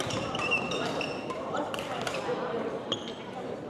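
Badminton rally in a gymnasium: a few sharp racket strikes on the shuttlecock and short high squeaks from court shoes on the floor, over the murmur of the hall.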